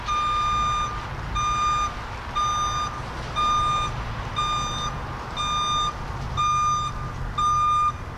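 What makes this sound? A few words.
crossing bell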